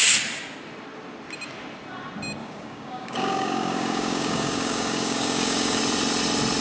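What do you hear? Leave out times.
Micro-particle high-pressure essence injection machine at work.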